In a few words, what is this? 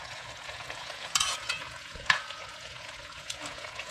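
stirring spoon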